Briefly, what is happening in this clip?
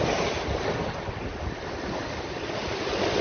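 Mediterranean waves breaking and washing up a beach.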